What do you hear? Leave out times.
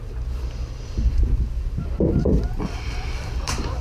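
Objects being handled on a wooden workbench.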